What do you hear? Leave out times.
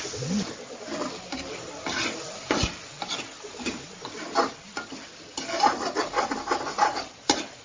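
Spatula stirring and scraping potato chilli fry around a pan while the food sizzles, with irregular scrapes and clicks against the pan.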